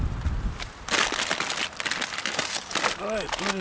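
Plastic grocery bags and food packaging crinkling and rustling as shopping is handled, in quick crackly bursts, after a brief low rumble at the start. A voice comes in near the end.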